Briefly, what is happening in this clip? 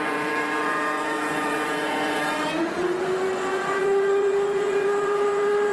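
Router table with four 2-1/4 hp routers and a power feeder running with a steady, loud whine while a board is fed through the bits.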